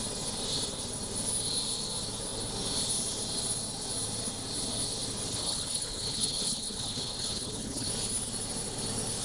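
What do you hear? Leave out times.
Sikorsky S-61 Nuri helicopter running on the ground as it taxis, its twin turboshaft engines and turning rotor making a loud, steady noise. A high turbine whine dips slightly.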